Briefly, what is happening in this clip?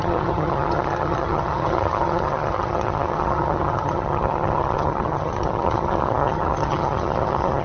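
Electric bike motor running with a steady whine while riding, over a low rumble of wind on the microphone and tyre noise.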